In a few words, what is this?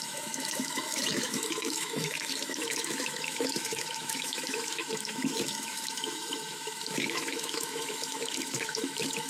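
water tap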